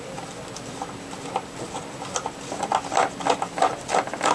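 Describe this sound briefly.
Irregular clicks and taps of hard plastic parts being handled as a Swivel Sweeper's housing and motor are worked apart by hand.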